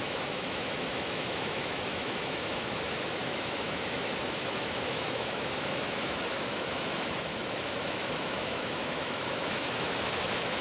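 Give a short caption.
Steady rushing of a mountain stream pouring over rocks in small cascades, with two short stretches where the water sounds louder and brighter.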